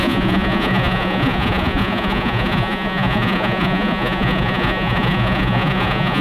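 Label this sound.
background noise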